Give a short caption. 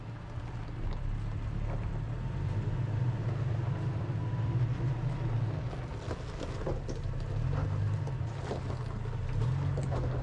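Engine of a Toyota 4x4 running at low crawling speed on a rocky trail.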